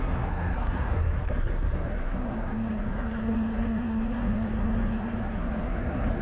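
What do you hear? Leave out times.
BMW E30 race car's engine at racing speed, heard from inside the cockpit. The revs climb slowly and drop back several times at gear changes, over a constant heavy rush of road and wind noise.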